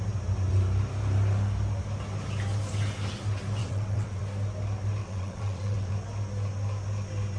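Steady low electric hum of a running table fan motor, with a few faint light taps from glassware about two and a half to four seconds in.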